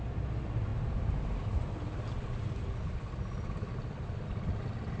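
Steady low rumble of outdoor background noise, with no distinct events standing out.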